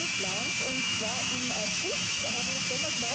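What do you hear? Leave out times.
Aermacchi MB-339's Rolls-Royce Viper turbojet whining steadily at taxi power: a loud, high whine of several close tones over a hiss, unchanging as the jet taxis by.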